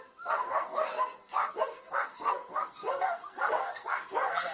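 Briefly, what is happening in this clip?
Border collie puppies yipping and whining: a quick, steady string of short calls, broken only by a couple of brief lulls.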